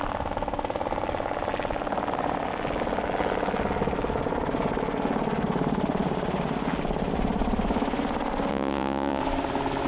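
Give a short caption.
Small piston-engined kit helicopters in flight close by: the engine drone and the beat of the main rotor.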